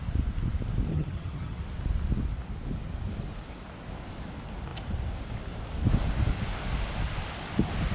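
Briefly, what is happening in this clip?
Wind rumbling steadily on the microphone.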